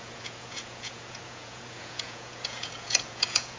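Scattered light metallic clicks and taps of a pry bar being fitted against bolts threaded into a Ford 8.8 differential's pinion flange, with a few sharper clicks a little after three seconds in, over a faint steady hum.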